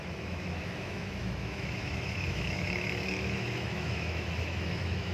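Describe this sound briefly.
Steady low background rumble with a fainter hiss above it, unchanging, with no distinct event.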